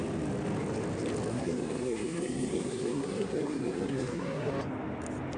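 A motor-vehicle engine running steadily, its pitch wavering slightly, under a wash of noise. The hiss thins out about four and a half seconds in.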